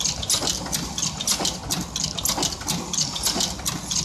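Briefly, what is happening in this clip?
Automatic dry-cell battery shrink-sleeve packaging machine running steadily: a fast, even clatter of sharp mechanical clicks over a constant low hum.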